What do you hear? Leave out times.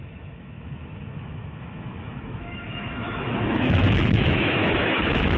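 Low rumble of traffic engines on a street, heard through a security camera's microphone.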